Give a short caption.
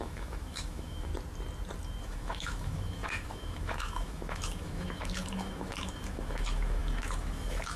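Close-miked chewing of meatballs and bulgur pilaf: soft, scattered mouth clicks throughout.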